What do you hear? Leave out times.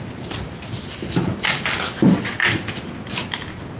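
A sheet of thin paper being folded by hand: irregular crisp crackles and rustles as it is turned and its folds are creased flat.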